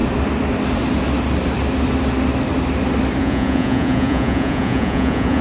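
WAP-7 electric locomotive running with a steady low drone and hum. A hiss starts suddenly about a second in and fades away by about halfway through.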